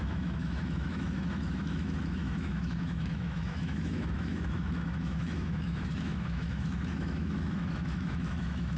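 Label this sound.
motorcycle engine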